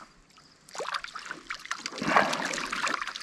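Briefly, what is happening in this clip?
A kayak paddle stroking through calm lake water: repeated splashes and dripping water off the blades.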